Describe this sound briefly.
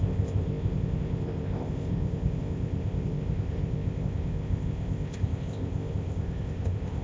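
Airliner cabin noise inside an Airbus A319 descending to land: a steady, deep rumble of engines and airflow, with a faint even whine above it.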